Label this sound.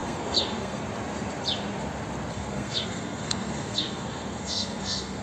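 bird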